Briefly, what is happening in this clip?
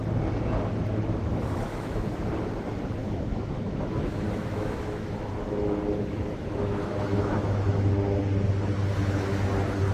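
Small waves lapping and washing over a shallow reef shelf, with wind buffeting the microphone. Under it runs a steady low engine drone.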